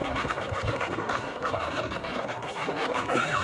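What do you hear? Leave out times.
Children's battery-powered ride-on quad on a nearly dead battery, its small electric motor and plastic gearbox whirring weakly as it is pushed over grass. High wavering squeals run through it.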